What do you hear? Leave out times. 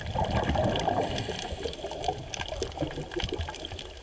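A diver's breathing heard underwater.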